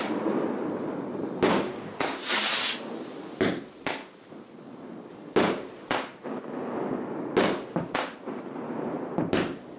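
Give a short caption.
Aerial fireworks.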